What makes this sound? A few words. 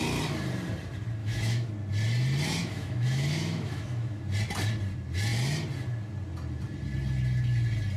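truck engine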